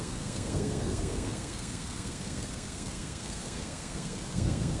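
Steady rain with low rolling thunder, the rumble swelling about four and a half seconds in.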